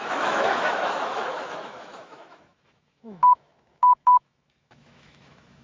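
Sitcom laugh track: canned audience laughter that starts at once and fades away over about two and a half seconds. About a second later come three short, high beeps, the last two close together.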